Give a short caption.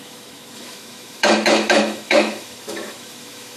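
Chopped onions, garlic and spices frying gently in oil in a stainless steel pot while a spoon stirs, with scattered small taps and scrapes against the pot.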